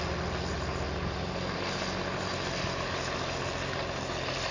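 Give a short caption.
Caterpillar crawler bulldozer's diesel engine running under load, its pitch shifting several times as it works. Over it come crunching and splintering of waste and wood debris being pushed and crushed.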